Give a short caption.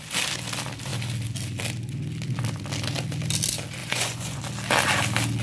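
Bubble wrap and plastic packing crinkling and rustling in irregular bursts as a long parcel is cut and peeled open by hand, with some tearing of packing tape.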